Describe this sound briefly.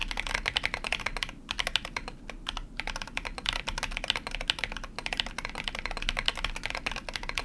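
Fast, continuous typing on a MechMini2 40% mechanical keyboard with lubed Holy GSUS tactile switches (Halo Clear stems in GSUS housings), a brass plate, MT3 keycaps and MK Ultra foam between the PCB and plate and in the case. It gives a dense stream of keystroke clacks with a few short pauses.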